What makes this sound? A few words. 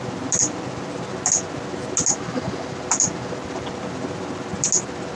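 computer mouse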